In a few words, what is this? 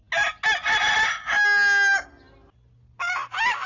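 rooster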